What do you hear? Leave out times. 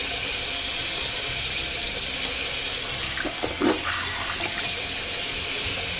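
Water running steadily from a bathroom tap into a sink.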